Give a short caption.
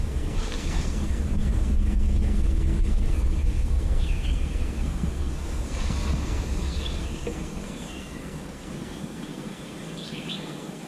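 Outdoor ambience.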